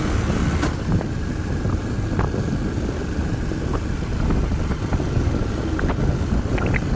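A vehicle's engine and road noise while on the move, with wind rushing over the microphone, and a few short rattling clicks near the end.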